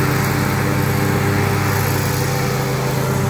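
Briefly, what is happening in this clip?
The 22.5-horsepower Toro engine of a Toro TimeCutter zero-turn mower running steadily at an even pitch as the mower drives across the lawn.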